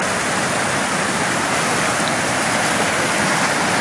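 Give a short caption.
Muddy floodwater rushing over rocks in a swollen creek carrying a reservoir's overflow.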